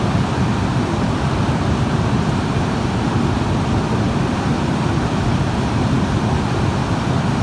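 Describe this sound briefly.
Mountain river rapids rushing over rocks: a steady, unbroken noise of fast white water.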